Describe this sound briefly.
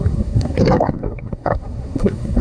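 Sea water sloshing and splashing around a GoPro in its waterproof housing, with wind buffeting the microphone.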